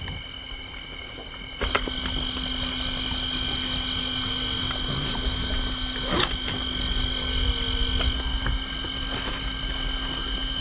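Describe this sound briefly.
Night-time chorus of calling animals, heard as several unbroken steady high tones, with a few sharp clicks.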